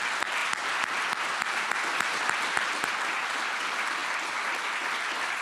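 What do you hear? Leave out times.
Audience applauding: many hands clapping steadily, starting right after a winner's name is announced.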